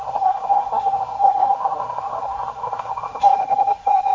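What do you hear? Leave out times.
Morse code on the 40-metre band through a Yaesu FT-1000MP Mark-V Field transceiver: a steady Morse tone over narrow filtered band hiss.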